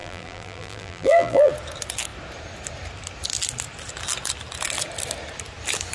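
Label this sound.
dog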